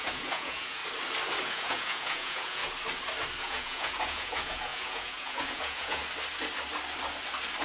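Boxer puppy pawing and splashing in shallow bathwater in a tub, a steady run of small splashes and sloshing.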